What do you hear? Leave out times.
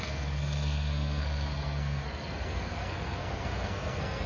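Diesel semi-truck engines running as the trucks pull trailers past at low speed, one after another.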